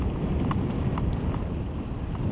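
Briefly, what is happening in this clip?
Mountain bike descending a dirt singletrack: wind buffeting the microphone and tyres rumbling over the dirt, with repeated spells of rapid clicking and rattling from the bike.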